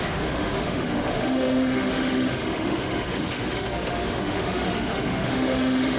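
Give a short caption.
Empty steel coal gondola cars of a freight train rolling past close by, their wheels running steadily over the rails.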